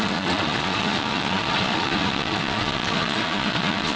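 Steady running noise of a commercial kitchen's exhaust hood fan and stove, with a low hum underneath and no distinct knocks.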